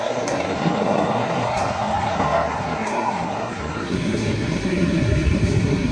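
Wind buffeting the microphone with a rough rumble, growing stronger about four seconds in. Over the first part a few steady held tones sound together.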